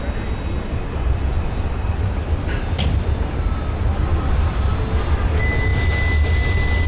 Perugia, Italy - at the train station
sounds of the train station
23 May 2014, 14:31